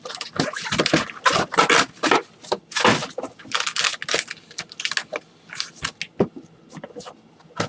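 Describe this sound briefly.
Plastic wrappers on trading-card packs being torn open and crinkled, in irregular rustling bursts.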